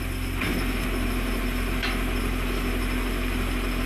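Crane tow truck's engine running steadily while its winch pulls on an overturned truck, with two sharp metallic clanks about a second and a half apart.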